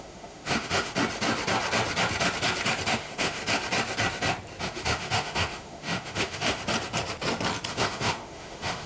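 Peeled pickled cucumber being grated on the fine side of a metal box grater: quick, even rasping strokes at several a second, with a couple of short pauses.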